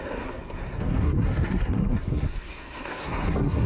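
Mountain bike rolling over a rocky trail: tyres crunching over gravel and rock, and the bike rattling and clattering. It gets rougher and louder about a second in and again near the end.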